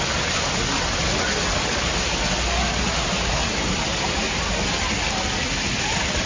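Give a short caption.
Steady splashing of water falling from the stone statues' spouts into a bathing pool, with an uneven low rumble underneath.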